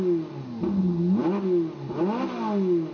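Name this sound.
car engine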